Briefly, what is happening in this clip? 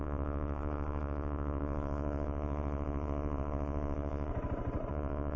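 Motorcycle engine running at low, steady revs with an even, regular putt and no revving.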